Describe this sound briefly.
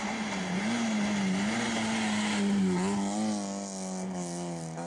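Rally car engines revving hard, one car after another, among them a Peugeot 106. The engine note climbs and drops again and again as the cars shift through the gears on a twisty tarmac stage, with some tyre squeal in the corners.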